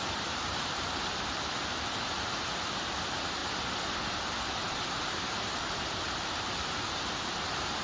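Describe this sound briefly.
Waterfall spilling down a steep rock face: a steady, unbroken rush of falling water.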